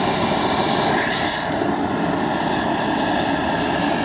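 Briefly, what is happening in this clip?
LPG gas torch burning with a steady rushing roar as it singes the hair off a slaughtered pig's hide.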